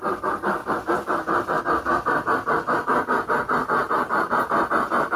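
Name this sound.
model locomotive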